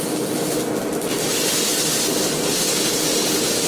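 Okonomiyaki frying on a teppan griddle: a steady sizzle that grows louder and hissier about one and a half seconds in, over a low steady hum.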